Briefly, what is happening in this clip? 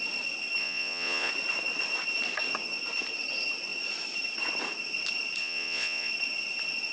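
Steady high-pitched drone of insects, two even tones held right through.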